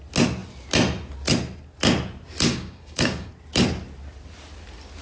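Repeated metal-on-metal blows struck on the iron chain's fastening to knock it loose after oiling: seven sharp strikes about two a second, which stop about four seconds in.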